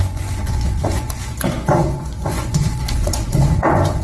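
Steel pestle pounding fried onions against the bottom of a nonstick kadai, crushing them by hand: irregular soft thumps about twice a second, with one sharper knock near the end.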